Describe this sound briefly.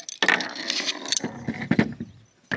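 Metallic clicks and rattles of a Mauser C96 pistol's action being worked by hand on a cartridge that is getting stuck.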